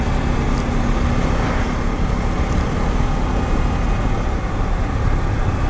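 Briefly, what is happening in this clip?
Bajaj Pulsar N250's single-cylinder engine running as the motorcycle rides along, under a steady low rumble of wind and road noise.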